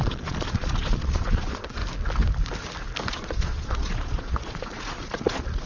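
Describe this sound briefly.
Horses' hooves on a grassy dirt trail, heard from horseback among a group of riders, with irregular clip-clop footfalls.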